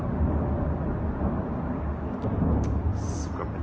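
Steady low rumble and noise on a phone recording, with faint voices and a few brief hisses about two and a half seconds in.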